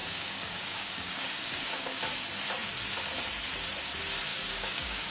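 Chopped onions sizzling in oil in a nonstick pan as they fry, stirred with a wooden spatula that gives a few faint scrapes and clicks. It is a steady frying hiss.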